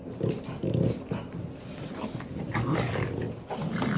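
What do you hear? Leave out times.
French bulldogs and a Giant Schnauzer puppy play-fighting: growls and snorts come and go throughout, mixed with short scuffling sounds.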